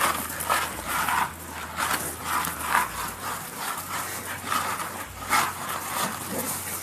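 A dog playing with a soccer ball on gravel: rough bursts of breathing and scuffling, about two a second, stopping suddenly near the end.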